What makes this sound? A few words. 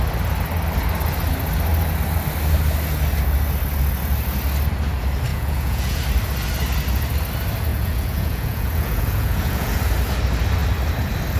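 freight train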